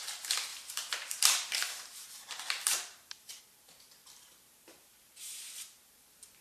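Paper sleeve of a pair of disposable wooden chopsticks rustling and crinkling as it is opened and slid off, mostly in the first three seconds, followed by a few light clicks.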